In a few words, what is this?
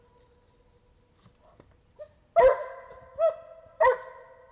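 dog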